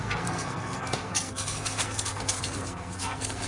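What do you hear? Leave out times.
Jeep engines running in a low, steady hum as a Jeep crawls slowly over rock.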